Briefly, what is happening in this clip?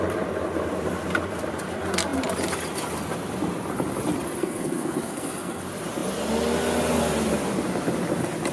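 Steady rumble of a yellow Seibu Ikebukuro Line commuter train running away along the track, heard from the level crossing.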